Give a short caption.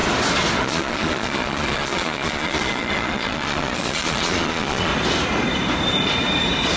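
New York City subway train running through an underground station: a steady heavy rumble with occasional sharp clacks from the rails.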